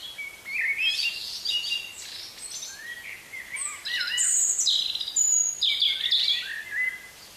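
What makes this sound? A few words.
bird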